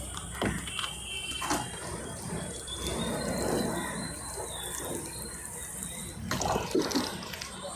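Water sprinkling from a watering can onto a pot of sand, soaking the sand over freshly sown seeds, with a few sharp knocks near the start and near the end.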